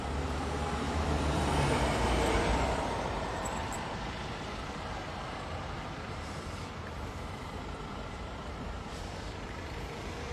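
Road traffic: a motor vehicle's engine hum swells to its loudest about one and a half to two and a half seconds in and fades, over a steady wash of street traffic noise.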